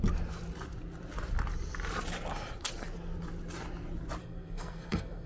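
Handling noises: three sharp clicks or knocks a few seconds apart, with scraping and footsteps, over a steady low hum.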